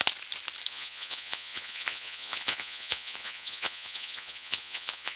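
Food frying in hot oil: a steady sizzle with many sharp pops and crackles throughout.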